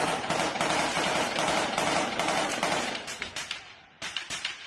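Sustained automatic gunfire: rapid shots overlapping into a continuous rattle that thins out and stops about four seconds in, then one short final burst.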